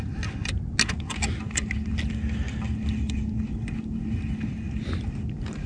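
Spinning reel being cranked to bring up a hooked white bass: a faint steady whir from the reel with scattered light clicks, over a low rumble.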